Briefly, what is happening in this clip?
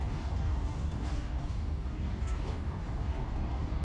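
Long freight train rolling past at a level crossing: a steady heavy rumble of wagon wheels on the rails with scattered clicks.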